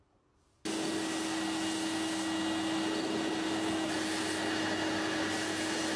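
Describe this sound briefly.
Metal lathe running, a carbide-insert tool turning the rust off a steel rod.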